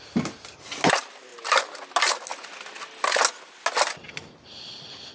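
A shovel scraping and turning damp shredded-cardboard worm bedding in a garden cart, the blade catching on the cart's floor: about half a dozen separate short scrapes and scuffs, irregularly spaced.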